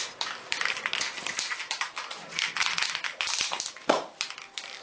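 Aerosol can of satin black spray paint being shaken and sprayed: a dense, irregular run of rattles and hisses that stops about four seconds in.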